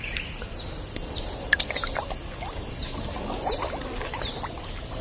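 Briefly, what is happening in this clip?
Pondside ambience: a steady high drone with many short falling chirps, over light trickling and small splashes and clicks as a soft frog lure is cleared of weed, cast and cranked back on a baitcasting reel.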